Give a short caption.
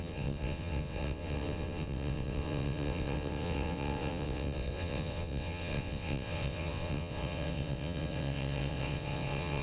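Honda CBR600 F3's inline-four engine running at road speed under heavy wind rush.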